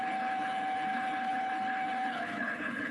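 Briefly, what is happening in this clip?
Lionel Vision Line Pennsylvania CC2 0-8-8-0 model steam locomotive's sound system blowing its Pennsylvania hooter whistle: a brief toot.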